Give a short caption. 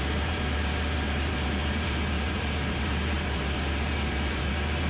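DynAero MCR01 ultralight's piston engine and propeller running steadily in cruise, heard inside the cockpit as a constant low drone with a few steady higher tones over it.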